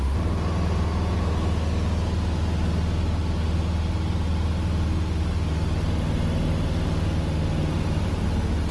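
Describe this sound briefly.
Cessna 150's four-cylinder Continental O-200 engine and propeller droning steadily in flight, heard from inside the cabin. The engine note jumps to a different pitch several times.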